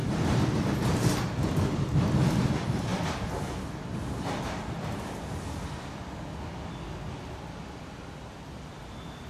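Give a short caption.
TTC subway train running.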